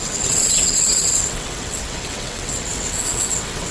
Bridport, Dorset, UK - Dawn Chorus 2
Later that morning - both recordings made for International Dawn Chorus Day